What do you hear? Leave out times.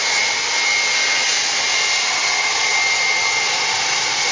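Ilyushin Il-76TD's turbofan engines running on the ground: a steady jet rushing noise with one high, even whine.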